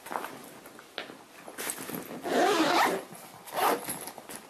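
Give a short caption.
Zipper of a Ju-Ju-Be Be Right Back backpack diaper bag being drawn closed around its main compartment in several rasping pulls.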